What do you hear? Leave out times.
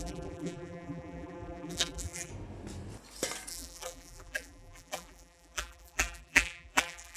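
Angle grinder with an abrasive disc grinding scale off a hardened knife blade, to leave bare steel that will show its tempering colours.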